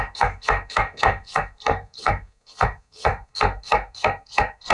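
Vegetable knife thinly slicing a halved sweet onion on a cutting board: a steady run of quick knife strokes through the onion onto the board, about four a second, stopping near the end.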